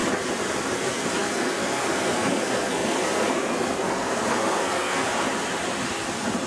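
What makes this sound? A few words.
ocean surf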